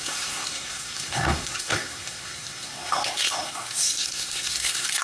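Steady frying sizzle, with a dull knock and a sharp click in the first two seconds. An egg is cracked into hot oil in a nonstick skillet, and the sizzling swells about four seconds in.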